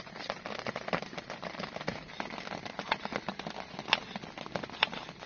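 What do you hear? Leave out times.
Steady rain falling, with many sharp individual drop hits standing out against the hiss of the downpour.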